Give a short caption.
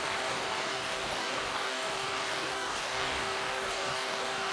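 Electric motor and propeller of an EasyGlider Pro RC glider, heard through the camera on board. The motor powers up with a brief rising whine and runs at a steady pitch under loud airflow noise.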